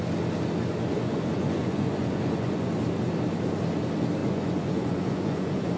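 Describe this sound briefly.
Multi-head Richpeace embroidery machine running, its row of needle heads stitching with a fast, steady mechanical clatter and hum.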